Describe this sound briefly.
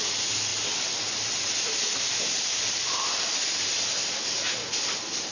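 Grain pouring from a tipped woven bamboo basket into a jute sack.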